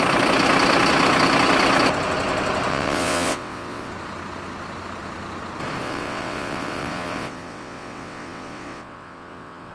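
Steady running noise of idling fire engines and other emergency vehicles, loudest in the first two seconds, then dropping abruptly in level several times and fainter near the end.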